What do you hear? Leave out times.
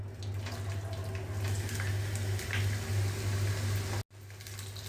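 Sliced bitter gourd (karela) sizzling as it fries in hot oil in a nonstick pan, with a spatula scraping and stirring the pieces.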